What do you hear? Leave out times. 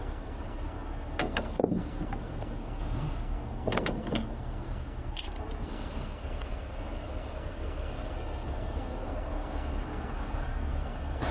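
Heavy rotator tow trucks' diesel engines running steadily, with scattered clinks and knocks of recovery chain being handled.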